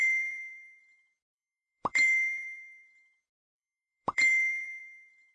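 A phone notification tone sounding three times, about two seconds apart: each a short pop followed by a high, ringing ding that fades away over about a second.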